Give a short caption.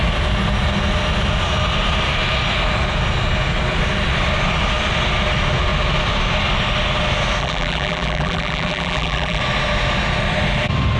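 Boeing 757 freighter's twin jet engines running at taxi power.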